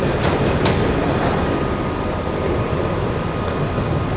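Wheeled suitcases and kit bags rolling over a concrete floor: a steady rumble, with a sharp click a little under a second in.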